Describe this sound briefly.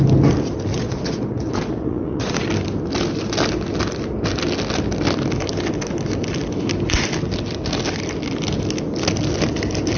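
Thin plastic packaging bags crinkling and rustling as they are handled and opened by hand, with irregular crackles and occasional tearing.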